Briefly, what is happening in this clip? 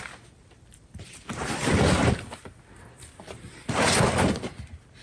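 Bouldering crash pads being shifted across the ground beneath the climber.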